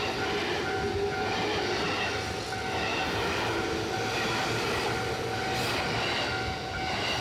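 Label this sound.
train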